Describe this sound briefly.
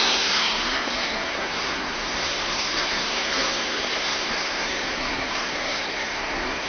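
Harz metre-gauge steam locomotive hauling a train of coaches past.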